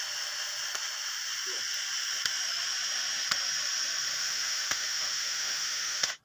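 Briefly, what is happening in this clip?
Cordless drill boring through two bamboo tubes.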